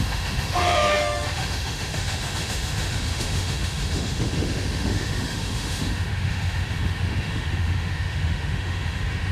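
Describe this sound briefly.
A long Union Pacific train of coal hopper cars rolling past, its wheels making a steady rumble on the rails.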